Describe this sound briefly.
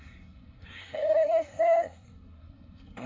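A baby cooing.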